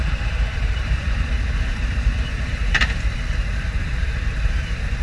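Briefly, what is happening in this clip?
Wind rushing over the microphone on a moving Harley-Davidson LiveWire electric motorcycle, with almost no motor sound.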